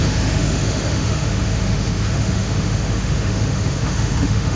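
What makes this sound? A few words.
vehicle engine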